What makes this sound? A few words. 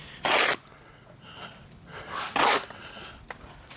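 trowel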